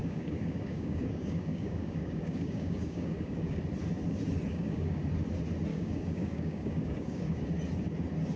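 BKM-60102 tram in motion, heard from inside the car: a steady low rumble of the wheels on the rails and the running gear, with no distinct clicks or squeals.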